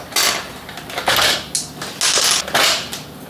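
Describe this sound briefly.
Plastic knob and fader caps being pulled off a DJ controller one after another and dropped onto a pile.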